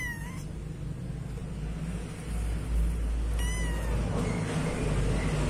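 Young kitten meowing twice: a high, thin call that rises and falls at the start, and a shorter falling one about three and a half seconds in. Soft rustling follows near the end.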